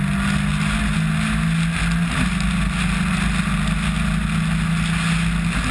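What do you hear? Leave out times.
Caterham R300 Superlight's Ford Duratec four-cylinder engine at race pace, heard onboard the open car. The revs climb and drop again and again through gear changes and corners, over a steady rush of wind and spray noise.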